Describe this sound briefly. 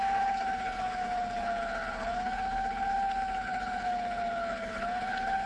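A siren wailing in a slow repeating cycle.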